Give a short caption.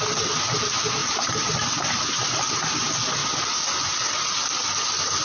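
Thick, fully cooked moong dal with jackfruit seeds simmering faintly in the pot on a gas flame.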